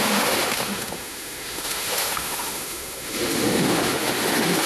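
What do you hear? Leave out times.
Small sea waves lapping and washing over a pebbly shore.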